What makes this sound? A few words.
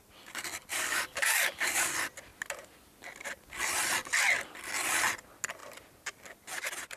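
chainsaw file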